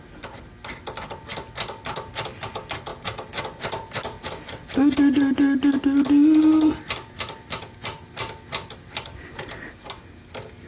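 Small metal nuts clicking and ticking as they are spun by hand onto the carburetor intake studs of a Predator 212cc engine, several light clicks a second. About five seconds in, a low hummed tone from a man's voice lasts about two seconds and is the loudest sound.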